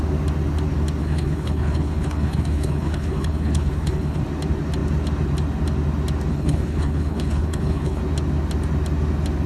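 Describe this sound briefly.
Daikin VRV III outdoor unit running on its inverter compressor with a steady low hum.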